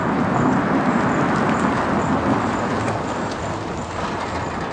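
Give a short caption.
An SUV drives up and slows to a stop.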